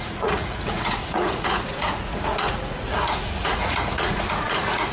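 Wooden spoon stirring and scraping thick, bubbling ash-gourd halwa around a pan, with irregular scrapes and clicks, one sharper knock about a second in, and a light sizzle of hot ghee underneath. The halwa has cooked down to the stage where it comes away from the pan without sticking.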